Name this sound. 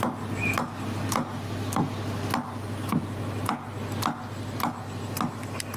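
mortar and pestle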